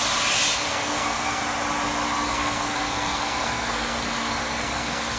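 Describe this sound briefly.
CNC machining center running while it mills aluminium: a steady hiss with a steady low hum.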